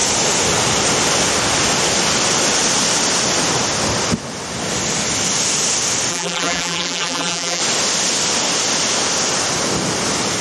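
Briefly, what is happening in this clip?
Rough sea surf breaking against a sea wall: a steady rushing wash of waves.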